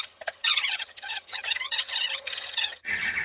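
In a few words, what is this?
birds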